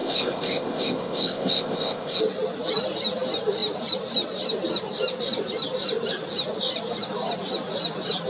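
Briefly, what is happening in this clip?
Bull-headed shrike giving its territorial call.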